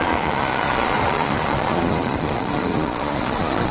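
A Rotterdam RET metro train running along the track, a steady, loud rumble of wheels on rail with a faint motor hum.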